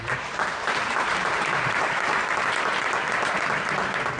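Audience applauding: dense clapping that comes in within the first half second, holds steady, and dies away near the end.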